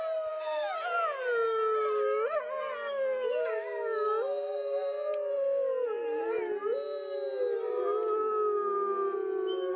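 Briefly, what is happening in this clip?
A chorus of gray wolves howling. Several long howls overlap at different pitches, each rising and falling and weaving across the others.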